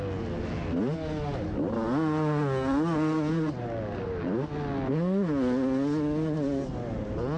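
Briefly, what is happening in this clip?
Fantic XX250 motocross bike engine heard onboard, revving hard and easing off over and over as the throttle opens and closes, its pitch rising and falling many times with quick sharp climbs. Wind and dirt noise run underneath.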